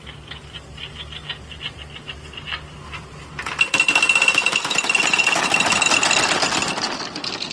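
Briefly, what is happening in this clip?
Balls rolling and rattling down a long clear plastic marble-run tube in one dense, continuous run. After a short silence comes a string of separate sharp clacks and knocks as single balls drop out and strike the track and each other.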